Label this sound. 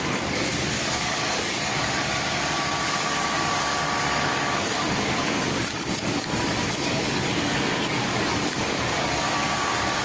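sewing machine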